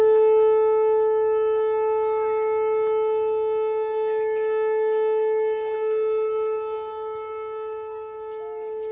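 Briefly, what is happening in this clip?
A steady droning hum with a stack of overtones throughout, joined by a faint steady high-pitched buzz.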